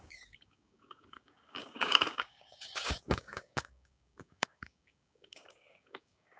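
Wooden toy railway clattering: irregular clicks and knocks of toy train wheels and wooden track pieces, busiest about two to four seconds in.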